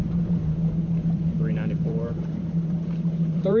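A small motor on the bass boat humming steadily at one low pitch, with a low rumble beneath it.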